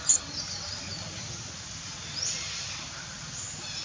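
Outdoor ambience: a steady low rumble with two sharp, high-pitched snaps about half a second apart near the start, and a few faint high chirps later on.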